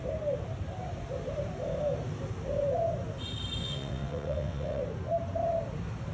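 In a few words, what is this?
spotted dove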